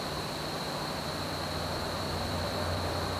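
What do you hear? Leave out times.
Homemade pulse motor running very quietly on its capacitors.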